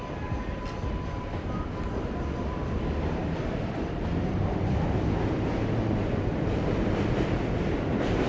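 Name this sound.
elevated train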